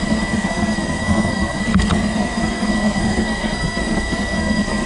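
Steady background hum and hiss with a faint, thin high tone, broken by one short click about two seconds in.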